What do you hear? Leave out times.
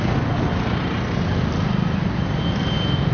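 Steady city road traffic: the running of auto rickshaws, motorcycles and cars passing close by, with short horn toots now and then and a sharper horn sound late on.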